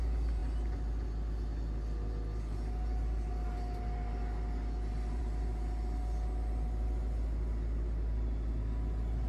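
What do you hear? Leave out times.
Tata Hitachi 120 excavator running steadily under digging load, heard from inside the operator's cab: a constant engine drone with a steady whine, broken by a few sharp knocks as the bucket digs and dumps soil.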